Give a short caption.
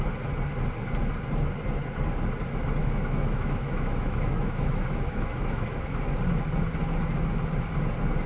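Engines idling: a steady low rumble heard from inside a waiting car.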